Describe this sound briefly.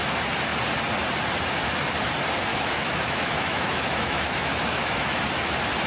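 Steady rain falling on a wet street, an even hiss that does not let up.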